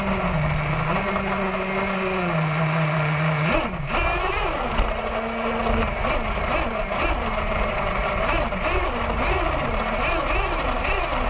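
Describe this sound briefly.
HPI Savage XL RC monster truck's small glow-fuel nitro engine running and revving up and down as it drives, heard from a camera mounted on the truck, with rumble from the rough ground.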